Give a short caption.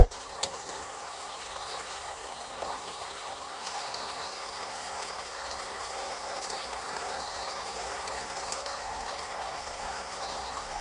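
Chilli chicken gravy sizzling steadily in a nonstick pan, with occasional light clicks and scrapes of a spatula.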